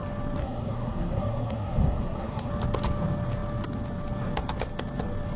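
Computer keyboard being typed on. A few scattered keystrokes come first, then a quicker run of key clicks over the last couple of seconds, with a faint steady hum underneath.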